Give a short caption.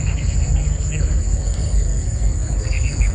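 Insects chirping in a steady high-pitched chorus with a faster pulsing trill beneath it, over a low rumble.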